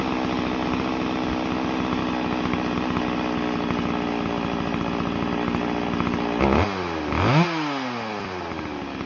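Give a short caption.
Stihl 025 two-stroke chainsaw at full throttle cutting through a hard ash log, its pitch dipping now and then as it bogs under the load.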